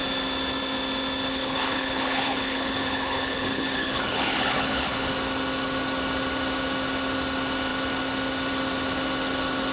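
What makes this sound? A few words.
CNC lathe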